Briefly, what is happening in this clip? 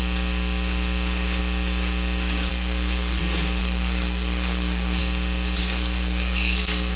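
Steady electrical mains hum with its overtones, the loudest sound throughout.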